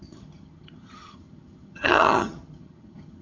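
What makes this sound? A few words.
gasp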